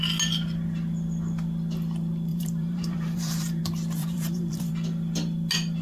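Metal spoon scraping faintly and clinking as it spreads tomato pizza sauce over a pinsa base, with two sharper clinks, one about half a second in and one near the end, over a steady low hum.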